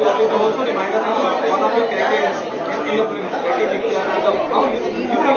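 Indistinct voices talking over one another in a room: background chatter, with no single clear speaker.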